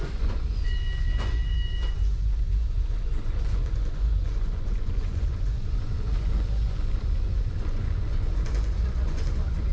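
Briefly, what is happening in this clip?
Open-top double-decker bus on the move: a steady, heavy low rumble of engine and road noise, with wind buffeting the microphone on the open upper deck.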